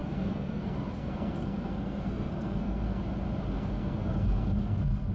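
Boeing 737-800's CFM56-7B jet engines running at taxi thrust, heard inside the cabin as a steady low hum. A deeper rumble swells briefly about four and a half seconds in as the airliner rolls onto the runway.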